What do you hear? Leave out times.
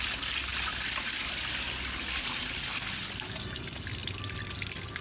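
Tap water running from a plastic barrel's spigot into a metal basin of prawns.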